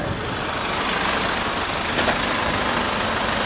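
Steady low rumble of road-vehicle noise, with a few faint clicks.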